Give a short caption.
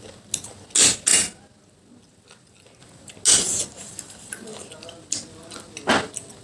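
Eating snails by hand.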